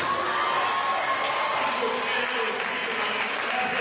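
Audience applauding a powerlifting attempt in a large hall, with crowd voices under the clapping; the clapping grows denser about two seconds in.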